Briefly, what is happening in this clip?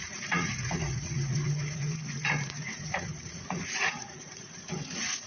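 Poppy-seed gözleme flatbread sizzling steadily in a non-stick frying pan, with a wooden spatula knocking and scraping against the pan several times.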